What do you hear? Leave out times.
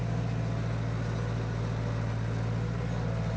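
Engine running steadily with a constant low hum that does not change in pitch or loudness.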